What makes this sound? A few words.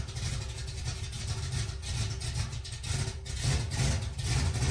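car engine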